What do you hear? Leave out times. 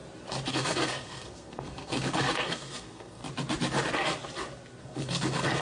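A kitchen knife cuts through the rough skin and fibrous flesh of a whole pineapple on a cutting board, making rasping, scraping strokes.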